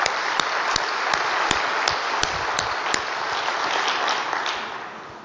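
Audience applauding, with one person's claps close to the microphone standing out sharply about three times a second until a little past halfway; the applause then dies away.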